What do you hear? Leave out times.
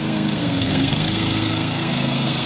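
Engine-driven walk-behind lawn mower running steadily while cutting dry, dusty grass.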